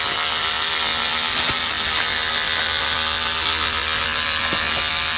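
Battery-powered electric rubber-tapping knife running steadily as its blade shaves a thin strip of bark along the tapping cut of a rubber tree: a high, even whir with a few faint ticks.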